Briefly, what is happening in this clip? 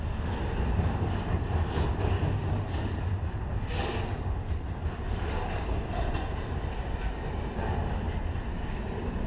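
Double-stack intermodal freight train cars rolling past at close range.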